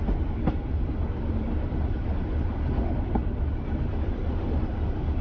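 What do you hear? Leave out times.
Class 205 'Thumper' diesel-electric multiple unit under way, its English Electric four-cylinder diesel running with a steady low pulsing beneath the rumble of the wheels on the rails.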